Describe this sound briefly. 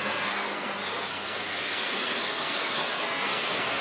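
Airliner engines running with a steady noise.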